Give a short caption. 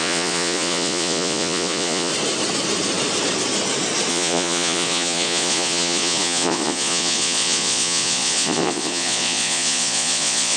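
QX-22 stainless-steel bubble washing machine running: a steady rushing, rattling noise of the air-bubble wash tank and conveyor.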